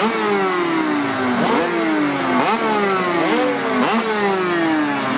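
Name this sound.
motorcycle engine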